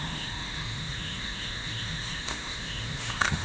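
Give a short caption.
Steady night chorus of calling insects and frogs: a fast pulsed call repeats over a constant shrill drone. A few sharp clicks stand out now and then.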